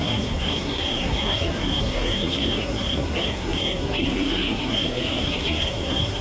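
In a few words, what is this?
cricket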